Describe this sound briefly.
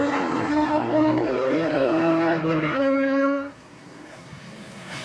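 Rally car engine revving hard, its pitch climbing and dropping back again and again as it changes gear.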